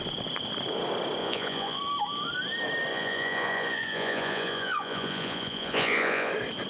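A bull elk bugling once: a high whistle about three seconds long that rises, holds, then drops away. A short rustle close by follows near the end.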